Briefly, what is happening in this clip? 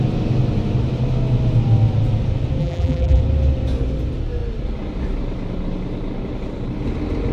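Mercedes-Benz Citaro C2 city bus heard from inside the passenger cabin while under way: a steady low engine and drivetrain drone with road rumble.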